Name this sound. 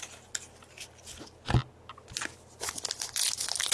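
foil wrapper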